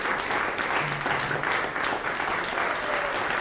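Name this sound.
applause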